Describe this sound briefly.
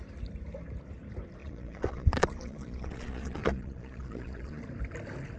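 Steady low rumble of wind and water around a small aluminium jon boat, with a few sharp knocks.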